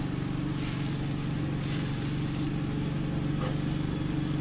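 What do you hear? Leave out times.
A steady, unchanging engine hum, like an idling motor, with a few light metallic clicks as metal tongs turn steaks on the grill grate.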